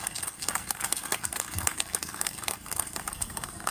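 A small crowd applauding: many hands clapping in a dense, uneven patter that dies away near the end.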